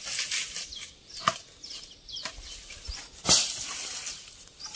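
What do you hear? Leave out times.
Machete chopping at a felled coconut palm's fruit bunch.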